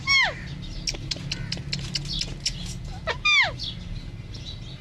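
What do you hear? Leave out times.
Caged parakeets giving short, sharp screeching calls, each sweeping steeply down in pitch.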